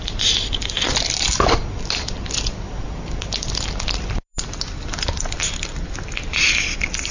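Green slime being squeezed and stretched by hand, giving a run of small sticky crackles and pops. The sound cuts out briefly a little past halfway.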